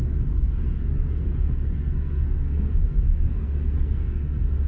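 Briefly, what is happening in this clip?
Steady low road and engine rumble of a car driving, heard from inside the cabin.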